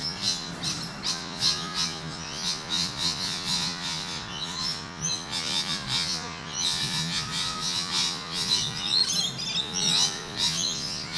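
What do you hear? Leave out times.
A flock of noisy birds squawking and chattering, with harsh, rapid calls throughout over a steady low background hum.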